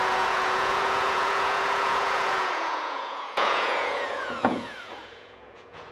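Handheld electric router cutting a groove in a wooden cabinet panel, running at a steady pitch for about three seconds. It is then switched off and winds down with a falling whine, with a click partway through the spin-down.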